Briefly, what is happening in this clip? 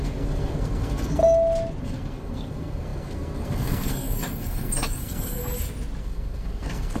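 Heavy motorhome driving, a continuous low engine and road rumble with scattered knocks.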